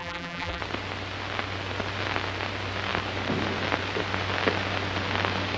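Hiss and crackle of an old film soundtrack, scattered with faint ticks, over a steady low hum.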